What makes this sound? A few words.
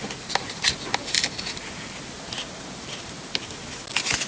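pry tool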